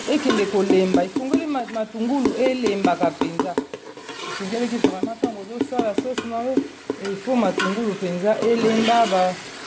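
A metal spoon stirring and scraping a sauce as it fries and sizzles in a steel pot, with irregular small clicks of spoon against metal. A voice sounds over it, without clear words.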